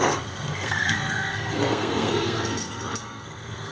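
A metal spoon stirring thick curry gravy in an aluminium pot, scraping and knocking against the pot, with one sharper clink about three seconds in.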